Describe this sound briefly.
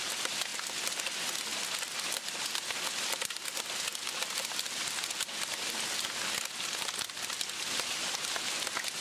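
Hail pattering on kale leaves and garden soil: a steady, dense patter of countless small hits.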